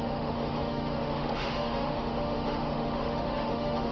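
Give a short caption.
Dust-collection blower running, pushing sawdust down a fabric chute into a bulk bag: a loud, steady machine drone with several unchanging hums.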